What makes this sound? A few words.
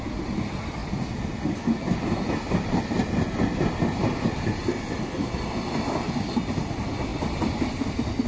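freight train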